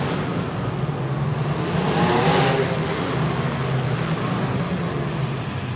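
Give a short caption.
Compact demolition-derby cars' engines running and revving hard, the pitch rising and falling as drivers floor it.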